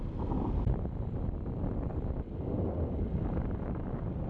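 Wind rushing and buffeting over the microphone of a camera on a moving motorbike, with the bike's engine running underneath.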